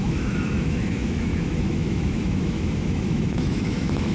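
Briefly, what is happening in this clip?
Steady low roar of a Boeing 777-300ER's GE90 engines and rushing airflow, heard inside the passenger cabin on final approach.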